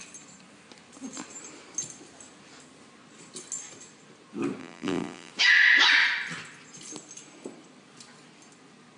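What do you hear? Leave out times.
West Highland white terriers playing.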